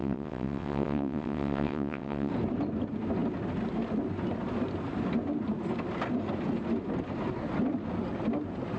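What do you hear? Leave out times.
Vehicle driving on a rough dirt road, heard from inside the cab: a steady engine and road rumble with scattered knocks and rattles.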